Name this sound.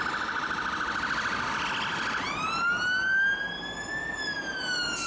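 fire engine siren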